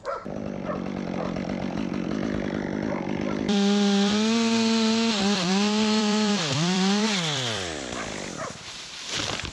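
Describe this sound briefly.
Top-handle chainsaw revving up and down in short bursts.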